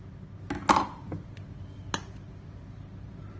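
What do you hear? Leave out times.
Kitchen food-prep handling sounds over a steady low hum: scattered light clicks, taps and clinks of bowls and bottles.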